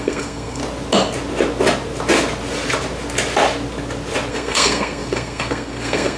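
Scissors cutting through the packing tape on a cardboard box: a run of sharp snips and scrapes with cardboard rustling, the loudest about four and a half seconds in.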